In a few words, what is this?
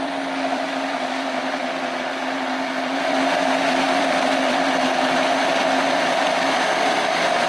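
blender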